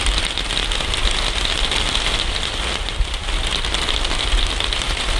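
Steady rain falling, with many small drop ticks over a low rumble.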